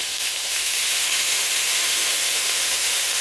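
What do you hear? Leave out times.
Onions frying in cooking oil in a pan, a steady sizzle.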